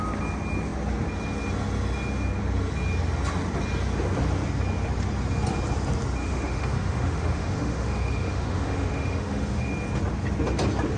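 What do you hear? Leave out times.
Excavator's diesel engine running steadily under a reversing alarm that beeps at an even pace.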